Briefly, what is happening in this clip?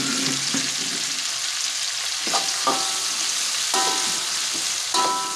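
Ground chili and shallot spice paste frying in hot oil in an aluminium wok.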